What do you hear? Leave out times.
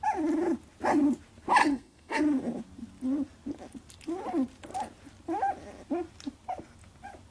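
18-day-old Labradoodle puppies making many short, rapid calls as they tussle and mouth at each other.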